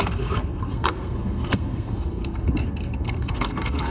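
Car engine idling, heard from inside the cabin as a steady low rumble, with scattered light clicks and rustles.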